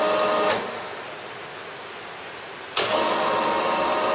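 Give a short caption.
Union BFT125/5 horizontal boring machine's rotary table drive running at a fine feed in reverse: a steady hum with a high whine.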